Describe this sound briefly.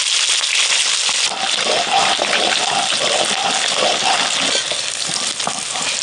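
Katla fish pieces frying in hot mustard oil in a kadai, a steady sizzle and spatter with crackles.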